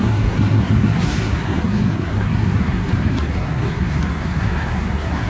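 Steady low rumble of road traffic, with a brief hiss about a second in.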